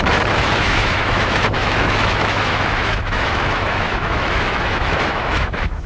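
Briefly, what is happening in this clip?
Wind rushing over the microphone of a camera on a moving Royal Enfield Himalayan motorcycle, with the engine running steadily underneath.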